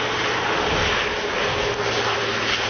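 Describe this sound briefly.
Leonardo C-27J Spartan's two Rolls-Royce AE 2100 turboprop engines and propellers running loud and steady, with a low propeller hum under the rush, as the plane comes down on a steep landing approach and passes low over the runway.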